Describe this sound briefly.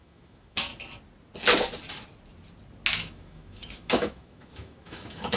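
Small tools and metal parts being handled on a wooden workbench: a string of about seven sharp, irregular clicks and clacks.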